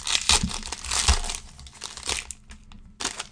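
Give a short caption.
Foil wrapper of a trading-card pack crinkling and tearing as hands rip it open.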